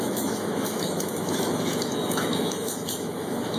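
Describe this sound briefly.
Hot knife blade quenched in a tank of oil during heat treating: a steady hiss with frequent small crackles as the oil sizzles and burns on its surface.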